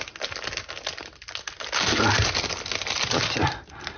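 Clear plastic wrapping around a rolled diamond painting kit crinkling as it is handled and opened, faint at first, then louder for a couple of seconds about halfway through.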